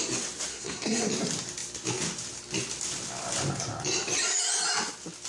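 Miniature pig grunting and squealing in bursts, begging for a cracker, with a harsher, higher squeal about four seconds in.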